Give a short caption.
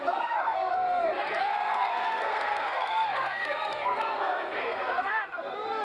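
Rugby crowd shouting and calling out, many voices overlapping.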